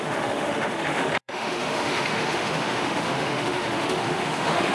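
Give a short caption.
An engine running steadily at a constant speed, a dense drone with several steady tones.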